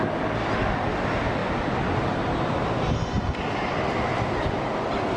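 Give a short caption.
Steady rushing background din with faint, indistinct voices in it, as of a crowd in a large reverberant room.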